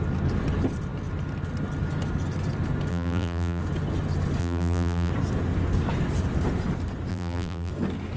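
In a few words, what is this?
train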